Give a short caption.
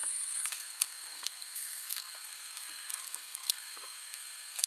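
Small metal parts clicking and tapping against the aluminium housing of a Bosch P7100 inline injection pump as it is handled and parts are fitted, over a steady hiss.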